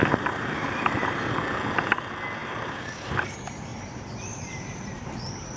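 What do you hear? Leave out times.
Outdoor ambience.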